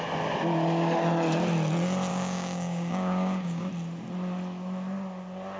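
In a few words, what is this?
rally car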